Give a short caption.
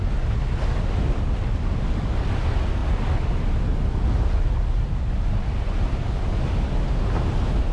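Wind buffeting the microphone and water rushing along the hull of a Westsail 32 sailboat sailing hard to windward in a fresh breeze, with a deep steady rumble.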